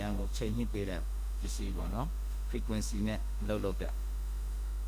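Steady electrical mains hum throughout, with a person talking over it.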